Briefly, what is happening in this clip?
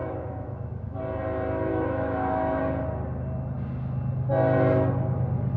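Diesel locomotive horn on BNSF 6960 blowing the grade-crossing signal as it approaches: a long blast, a short one.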